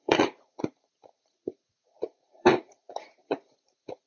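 A person crunching dry pet-food kibble between the teeth: a quick, irregular series of sharp crunches, the loudest about a third of a second in and again near the middle. The pellets are hard and crunchy but bite through easily.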